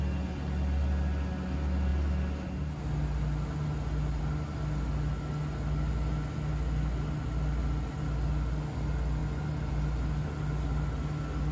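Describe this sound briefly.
The engines of a small homebuilt twin-engine light aircraft, droning steadily in flight, heard from inside the cockpit.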